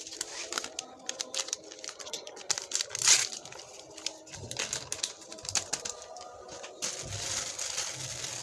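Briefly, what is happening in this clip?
Plastic packet crinkling and rustling as it is handled and a white powder is shaken out of it over boiled potato cubes in a glass bowl, with scattered small clicks and a couple of sharper clicks.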